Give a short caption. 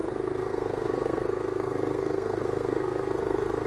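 Small engine running steadily at constant speed, with a fast, even pulse.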